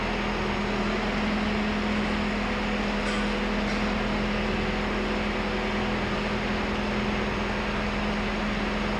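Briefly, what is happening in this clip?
Sand truck's engine running as the truck moves slowly, with a steady hum.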